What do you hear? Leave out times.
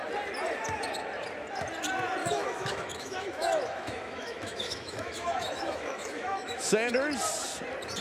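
A basketball is dribbled on a hardwood court during live play, with short bounces all through. Players' and spectators' voices fill the arena around it.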